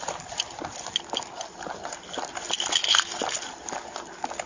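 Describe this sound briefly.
A police officer's footsteps on a concrete sidewalk, heard through a body-worn camera, with clothing and duty gear rubbing and jingling against it in irregular clicks and rustles.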